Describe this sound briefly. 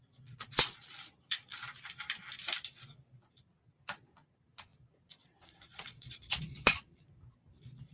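Artristic studio easel's clamps and arms clicking and rattling as they are handled and adjusted during assembly, in short irregular spurts with a few sharp clicks.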